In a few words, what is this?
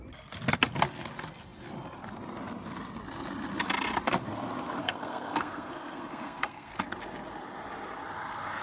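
skateboard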